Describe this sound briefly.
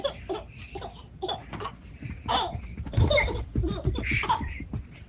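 A baby laughing in bursts.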